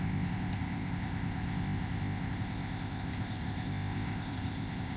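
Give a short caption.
John Deere 855 compact tractor's three-cylinder diesel engine running at a steady speed, a constant low drone that does not change in pitch while the backhoe stabilizers and boom are worked.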